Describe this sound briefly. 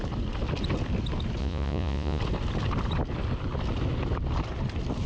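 Wind rushing over a GoPro's microphone during a fast mountain-bike descent, with the tyres rolling over dirt and a steady stream of short rattles and knocks from the full-suspension bike hitting bumps.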